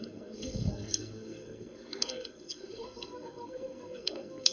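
Plastic Lego bricks clicking and tapping as they are handled and pressed onto a Lego truck, with scattered light clicks and a dull thump about a second in.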